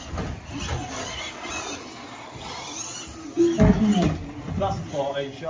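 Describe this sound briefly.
Team Associated B74.1 1/10 electric 4WD buggy running on an indoor carpet track, its motor whine rising and falling as it is driven.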